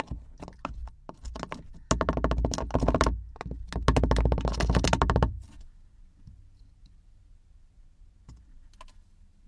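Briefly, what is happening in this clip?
Kinetic sand being cut and crumbled in a clear container.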